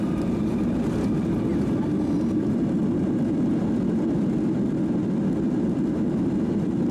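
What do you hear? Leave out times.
Cabin noise of a Boeing 737-800 with CFM56 engines on short final, a steady roar of engines and airflow.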